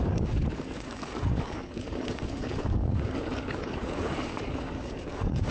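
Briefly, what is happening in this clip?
Mountain bike rattling and clattering down a rough dirt singletrack.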